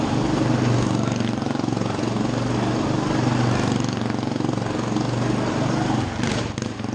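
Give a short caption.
Motorcycle engine running steadily at a held speed as it circles the vertical wooden wall of a wall-of-death drum.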